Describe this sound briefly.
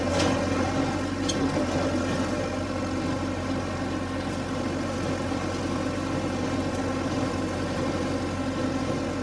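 Massey Ferguson 383 diesel tractor engine running at a steady speed while the tractor mows pasture with a rotary cutter (bush hog).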